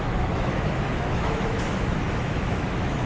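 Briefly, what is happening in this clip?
City street ambience: a steady rumble of road traffic, with faint voices of passers-by here and there.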